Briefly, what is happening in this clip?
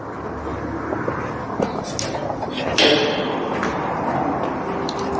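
Scattered clicks and knocks over a low steady rumble.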